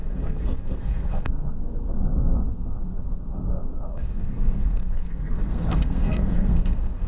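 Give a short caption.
Steady low rumble of a car's road and engine noise heard from inside the cabin while driving at highway speed.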